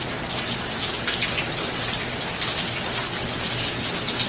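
Steady rain: a constant hiss sprinkled with many small, irregular drop ticks.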